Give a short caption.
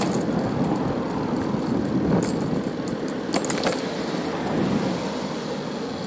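Bicycle riding along a city street: steady road and wind noise with frequent sharp clicks and rattles from bumps, and motor traffic.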